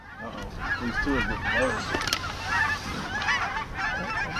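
A large flock of geese honking, many overlapping calls at once.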